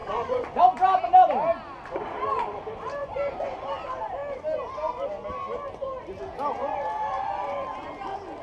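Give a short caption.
Indistinct raised voices of softball players and spectators calling out across the field.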